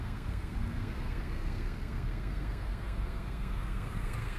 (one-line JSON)
{"title": "Sec., Zhongshan Rd., 羅東鎮東安里 - Road corner", "date": "2014-07-27 18:50:00", "description": "Beside railroad tracks, Traffic Sound, In the railway level crossing, Trains traveling through", "latitude": "24.68", "longitude": "121.77", "altitude": "12", "timezone": "Asia/Taipei"}